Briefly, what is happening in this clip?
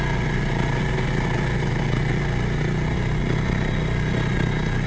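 Snorkeled four-wheeler ATV engine running steadily under load as the machine drives through creek water.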